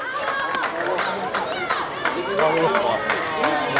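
Many voices at once, people talking and calling out over each other in open-air chatter, with a few short sharp knocks or claps among them.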